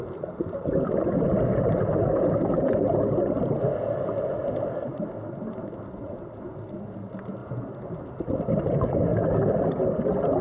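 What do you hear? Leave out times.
Scuba diver breathing through a regulator.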